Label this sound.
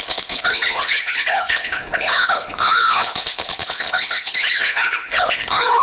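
baby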